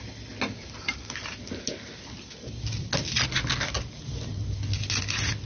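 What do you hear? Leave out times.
Hand food preparation with knives: scattered sharp clicks, taps and scrapes of a knife blade against food and dishes, with quiet stretches between.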